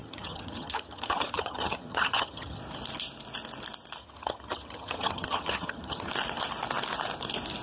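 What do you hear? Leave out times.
Clear cellophane wrap around a stack of trading cards crinkling and tearing as it is pulled off by hand.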